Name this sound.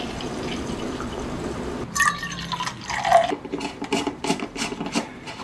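pouring liquid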